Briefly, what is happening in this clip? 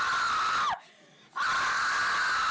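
A young man screaming with glee, very loud.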